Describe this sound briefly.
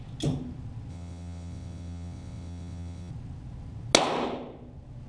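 .22 Walther GSP target pistol shots in an indoor range, heard from down by the target.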